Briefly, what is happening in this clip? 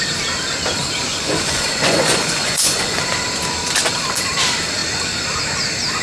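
Rainforest ambience: a steady high insect drone.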